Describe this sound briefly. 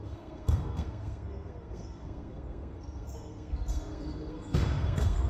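Indoor volleyball play.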